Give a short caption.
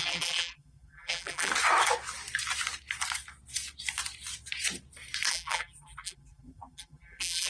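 Gloved hands handling smartphone packaging: irregular rustling and crinkling of plastic wrap and cardboard inserts, with pauses and a few sharp clicks, as the charging cable and accessories are taken out.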